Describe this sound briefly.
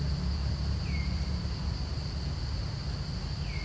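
Outdoor insect chorus: a steady high-pitched drone over a low rumble.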